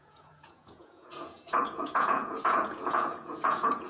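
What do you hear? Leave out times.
A hand squishing and turning raw meat, sliced onions and chili powder in an aluminium pressure cooker.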